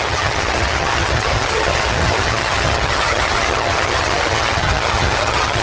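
Steady rush of a shallow stream running over gravel, with gusts of wind buffeting the microphone.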